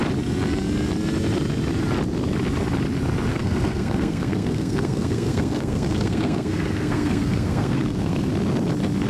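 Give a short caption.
Loud wind noise on the microphone over a 2023 Triumph Tiger 1200 Rally Pro's three-cylinder engine running at road speed, its pitch rising and falling repeatedly with the throttle.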